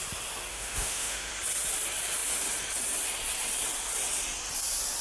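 High-pressure washer gun spraying through a foam-cannon bottle, a steady hard hiss that swells and eases several times as the foam jet plays over the truck.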